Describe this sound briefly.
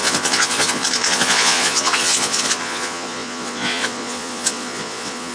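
Small clicks and crackles from hands handling a fishing line and rig.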